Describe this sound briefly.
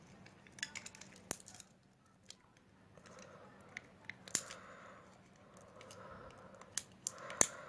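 Hands working on a smartphone during a display replacement.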